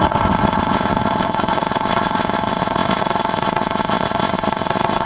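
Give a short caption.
A steady, unchanging drone of several held tones, with a faint fast flutter running through it.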